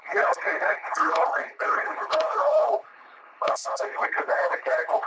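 A voice coming through an amateur radio receiver, narrow and thin-sounding, in two stretches of talk with a short gap between and a few sharp clicks.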